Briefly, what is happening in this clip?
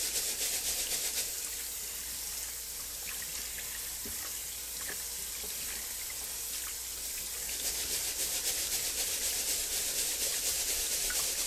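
Kitchen faucet running through a fine-mesh strainer of rice into a stainless steel sink, the water splashing steadily as the rice is rinsed.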